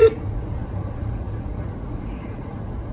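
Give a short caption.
Ringback tone of an outgoing call to a Chinese mobile number, heard over an iPhone's speakerphone.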